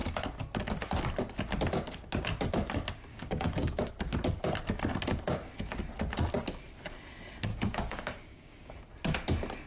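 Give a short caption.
Typing on a typewriter-style keyboard with round keycaps.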